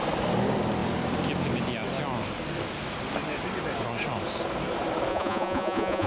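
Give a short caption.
City street noise: cars passing with tyres hissing on a wet road, mixed with indistinct voices of people outdoors.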